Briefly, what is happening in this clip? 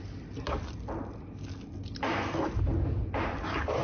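A spatula stirring and folding thick, sticky moong dal halwa in a nonstick pan, giving soft squelching and scraping.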